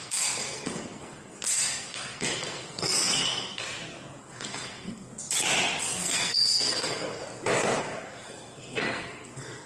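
Smallsword blades striking and beating against each other: a series of sharp metallic clicks and pings, about one a second, some ringing briefly, the loudest about six seconds in. Each hit echoes in a large hard-floored hall.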